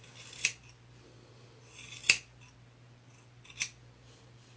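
Scissors snipping through a held section of curly hair: three crisp cuts about a second and a half apart, each with a brief rasp as the blades close.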